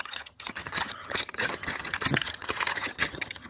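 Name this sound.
plastic wrapper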